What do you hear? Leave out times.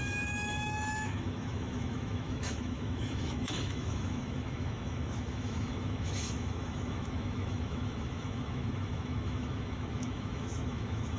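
Steady low hum of laboratory equipment.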